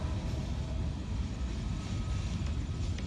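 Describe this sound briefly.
Freight train cars rolling past, a steady low rumble of steel wheels on rail.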